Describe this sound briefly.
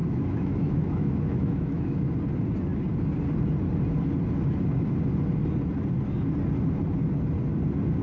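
Steady cabin noise inside a Boeing 737-800 on approach with flaps extended: a low, even rumble of its CFM56-7B turbofan engines and the airflow past the fuselage, with a faint steady hum above it.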